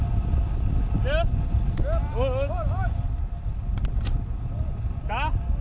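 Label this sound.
wind noise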